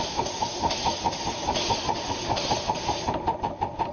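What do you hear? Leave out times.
A ridable live-steam Pacific locomotive working.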